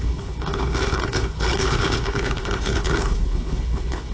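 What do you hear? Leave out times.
Craft knife blade drawn through vegetable-tanned leather on a cutting board.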